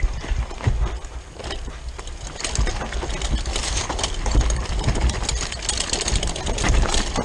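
Rockrider 540s ST mountain bike rattling and clattering as it descends a rough dirt trail over roots and stones, with a constant low wind rumble on the microphone.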